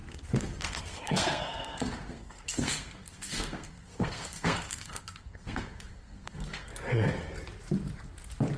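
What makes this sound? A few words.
footsteps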